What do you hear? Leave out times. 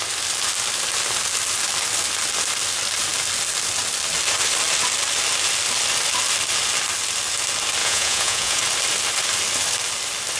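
Chopped okra sizzling in hot oil with fried ginger, turned with a spatula: a steady frying hiss with occasional light scrapes.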